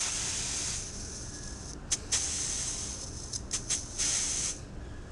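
Compressed air hissing out of a wheelchair air shock through the shock pump fitted to its valve, as the pressure is let down toward 30 psi. It starts strong, eases after about a second, then comes in several short bursts with a few sharp clicks, and stops about four and a half seconds in.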